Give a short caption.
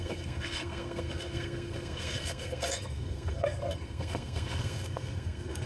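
Scattered clinks and knocks of a steel cup and vacuum flask being handled while making coffee.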